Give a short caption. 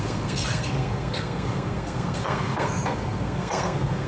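Metal teppanyaki utensils (spatula and carving fork) clinking and scraping on a steel griddle.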